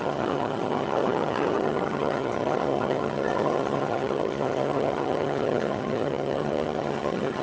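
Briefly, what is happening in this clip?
ASEA high-rise traction elevator car travelling upward, with a steady hum and rumble of the ride heard inside the car.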